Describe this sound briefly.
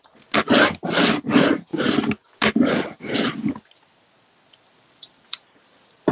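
Rubber roller rolling back and forth over block printing ink on an acrylic plate, thinning the ink to a thin, even layer.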